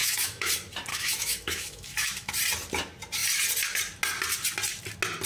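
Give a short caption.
Metal spoon scraping and clicking around a stainless steel bowl, stirring a wet mint paste with spice powders.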